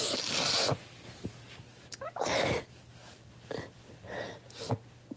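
A person's breath sounds close to the microphone: one loud, sharp burst in the first second, then several shorter, softer ones.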